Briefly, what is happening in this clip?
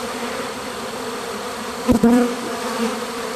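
A honey bee swarm buzzing steadily, with single bees droning loudly past close by now and then, their pitch bending as they pass.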